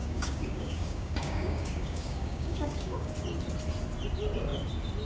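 Backyard chickens clucking quietly in short scattered calls, with one sharp click just after the start.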